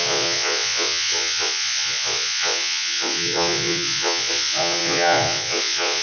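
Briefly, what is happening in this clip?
Chopped shallots sizzling steadily in hot oil in a metal kadai, while a steel spoon stirs them, scraping and clicking irregularly against the pan. The onions are being sautéed until soft.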